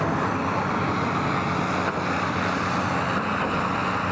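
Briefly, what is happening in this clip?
Steady drone of a tracked demolition excavator's diesel engine running, a constant noisy rush with a low engine hum beneath it.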